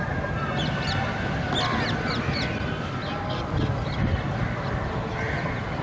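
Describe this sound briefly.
Several crows cawing on and off.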